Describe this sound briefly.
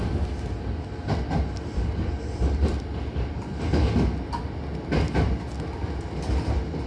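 Hankyu Kobe Line commuter train running, heard from inside the car: a steady rumble with the wheels knocking over rail joints now and then.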